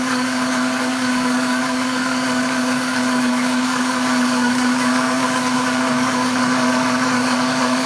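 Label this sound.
blender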